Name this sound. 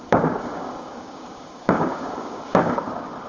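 fireworks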